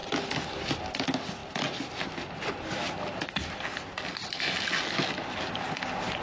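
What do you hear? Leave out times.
Irregular clicks, knocks and clatter of parts and hand tools being handled.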